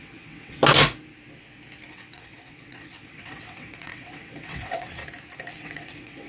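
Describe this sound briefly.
Small fly-tying tools handled at the vise.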